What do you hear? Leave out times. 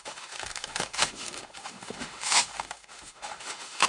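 Cardboard packaging being handled and opened by hand, a small box's flaps creasing and scraping with some plastic crinkling.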